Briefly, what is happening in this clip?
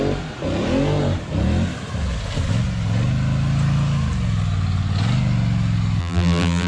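ATV engine revving hard in quick repeated rises and falls.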